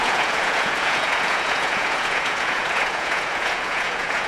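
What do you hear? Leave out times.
A congregation clapping, a dense even applause that slowly dies down.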